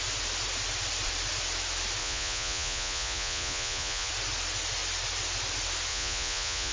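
Loud, steady static-like hiss that does not change, with no other sound standing out.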